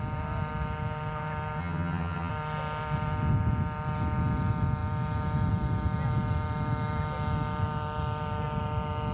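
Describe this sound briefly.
Radio-controlled scale model Huey helicopter in flight: its small engine gives a steady high-pitched buzz over the low rush of the rotor.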